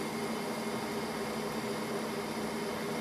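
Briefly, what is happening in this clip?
Metal lathe running while turning a steel shaft: a steady mechanical hum and whine from the spindle drive.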